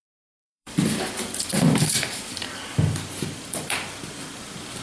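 Dead silence for the first second, then a rigid presentation box being handled on a wooden tabletop. Three soft knocks with handling noise come about a second apart, then a sharp click near four seconds in.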